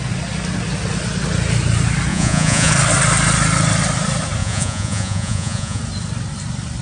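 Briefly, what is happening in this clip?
Engine noise of passing motor vehicles.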